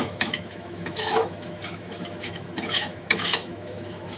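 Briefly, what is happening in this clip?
Metal spatula scraping and knocking against a wok while stirring chicken mince, in irregular strokes.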